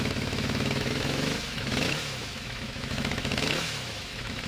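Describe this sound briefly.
Ducati Hypermotard 939 SP's Testastretta L-twin engine running loud through an aftermarket SC Project carbon high-mount exhaust, idling between about six quick throttle blips that rev it up and let it fall back.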